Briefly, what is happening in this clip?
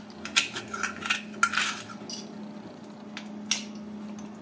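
Giant clam shell clinking and scraping against a stainless steel bowl and sink as it is washed and handled, in many short, irregular knocks over a steady low hum.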